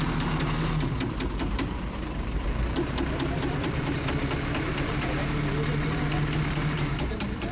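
Truck-mounted crane's engine running with a steady low hum that drops out briefly after about a second and comes back, with rapid, irregular clicking over it for most of the time.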